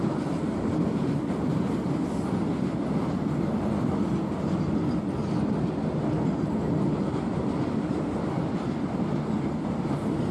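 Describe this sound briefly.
Empty open-top freight wagons of a goods train rolling past close by: a steady, loud rumble with wheels clattering over the rail joints.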